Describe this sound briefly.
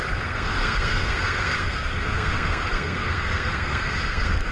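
Wind buffeting the microphone of a skier's head-mounted camera as it moves fast downhill, a steady low rumble, over the hiss of skis sliding on packed snow.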